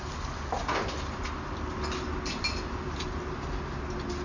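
Steady low rumble with scattered light clicks and knocks of metal parts being handled on a bare V8 engine block, and a faint steady hum in the background.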